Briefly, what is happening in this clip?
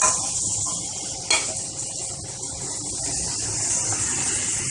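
Hot oil sizzling steadily as banana-and-potato kofta balls deep-fry.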